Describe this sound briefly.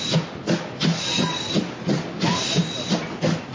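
Steam locomotive of DR class 35.1 (23.10) working a train, heard from a carriage window.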